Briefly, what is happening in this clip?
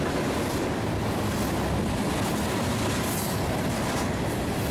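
Freight cars of a long train rolling past: a steady rumble of steel wheels on rail, with continual clickety-clack over the rail joints and some wheel squeal.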